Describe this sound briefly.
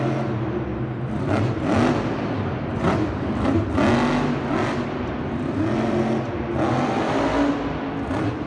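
Monster truck's supercharged V8 engine running and revving, its pitch rising and falling again and again.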